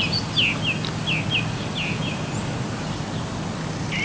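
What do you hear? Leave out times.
A small bird singing.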